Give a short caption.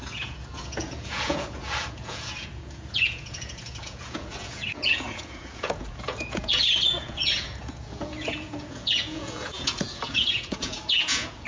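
Small birds chirping in short, scattered calls, with a few sharp knocks and scuffs among them.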